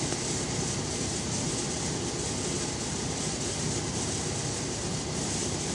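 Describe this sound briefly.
Steady low rumbling background noise with no drum strikes or other distinct events.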